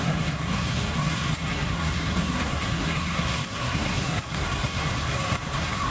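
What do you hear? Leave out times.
Grade-crossing bells ringing as the gates lower.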